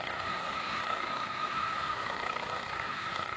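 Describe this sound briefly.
Handheld percussive massage gun running against a person's back, a steady high motor whine with a rapid rattling hammer underneath, its pitch dipping slightly now and then.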